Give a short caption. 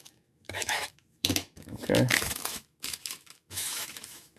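Clear plastic wrap being torn and crinkled off a cardboard trading-card mini box, in short irregular bursts with quiet gaps between them.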